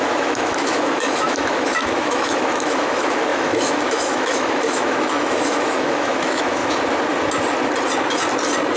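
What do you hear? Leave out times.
A metal spoon clinking and scraping on a plate of noodles during eating.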